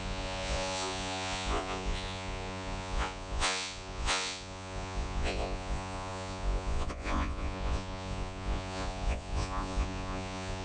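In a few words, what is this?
portafilter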